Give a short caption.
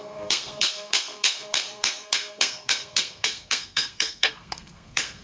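Hand hammer striking a red-hot steel axe head on a steel post anvil.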